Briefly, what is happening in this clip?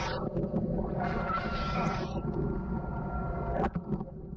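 Men shouting commands repeatedly, about five loud drawn-out calls, over a steady rush of wind, spray and water on the deck of a fast-moving semi-submersible boat.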